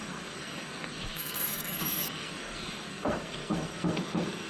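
Steady outdoor hiss of wind and river water around a small wooden boat, with four short knocks from about three to four and a half seconds in.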